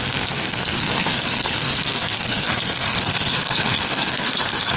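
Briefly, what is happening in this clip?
Hot cooking oil frying in a steel wok.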